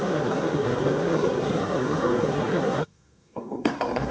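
Handheld butane torch burning steadily with a flame hiss while it heats a steel rod, cut off abruptly about three seconds in. Then light metallic clicks and knocks as the heated rod is slid into the crepe iron's hollow roller.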